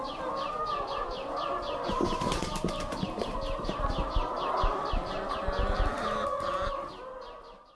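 A flock of laying hens in a hen house, clucking and murmuring together, with a fast even ticking of about four or five beats a second running through it. Scattered soft thumps come in between, and it all fades out about a second before the end.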